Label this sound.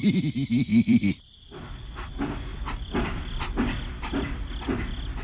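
toy train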